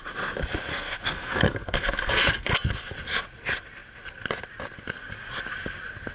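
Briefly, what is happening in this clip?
Riding in the open back of a moving vehicle: wind buffeting the handheld camera's microphone, with many irregular knocks and rattles from the vehicle over a steady hiss.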